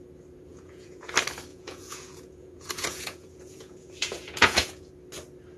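Paper rustling and crinkling in three short bursts about a second and a half apart, the last the loudest, over a faint steady hum.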